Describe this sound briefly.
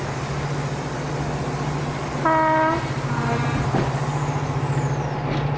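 Class 55 Deltic diesel locomotive 55022, heard from a coach behind it: its two Napier Deltic two-stroke engines keep up a steady low drone.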